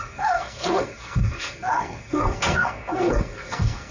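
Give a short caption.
A litter of 23-day-old puppies giving many short, high yips, squeaks and little whimpers while they play-fight, with soft knocks from their scrabbling.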